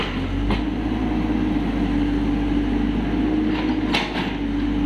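Mini crawler excavator's engine running steadily as it digs and lifts wet clay, with a few sharp knocks from the bucket and arm, one near the start and a louder one about four seconds in.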